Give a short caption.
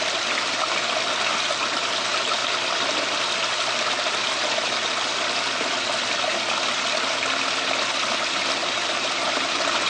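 Steady rush of running water from a backyard koi pond's water feature, with a faint low hum underneath.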